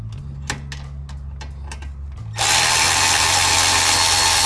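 A few light clicks, then a power tool runs steadily for about two seconds, backing out a 13 mm brake caliper bolt.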